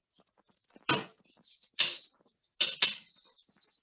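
Pieces of marinated chicken dropped one at a time into a smoking-hot wok of sesame oil, each hitting with a short sizzle. There are about four sizzles, the last two close together, and silence cuts in between them as the sound comes through a video call.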